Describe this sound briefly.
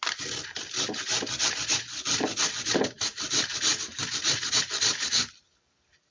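Fresh turmeric root being grated on a handheld rasp grater.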